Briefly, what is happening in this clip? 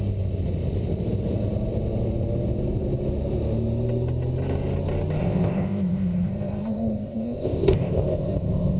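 Open-top sports car's engine heard from inside the cockpit, driven hard around a circuit: its pitch climbs under acceleration and falls back at each gear change, several times over.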